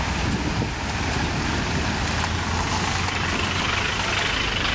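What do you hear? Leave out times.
Heavy road traffic: truck and car engines running and idling, with tyre noise on a wet, waterlogged road.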